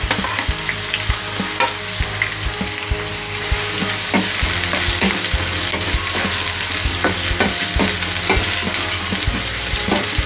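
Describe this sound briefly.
Sliced onions sizzling in hot oil in a non-stick pan, stirred with a wooden spatula that knocks and scrapes against the pan many times.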